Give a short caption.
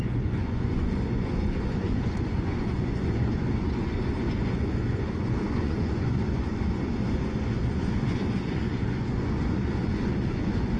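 Container freight train rolling through at close range.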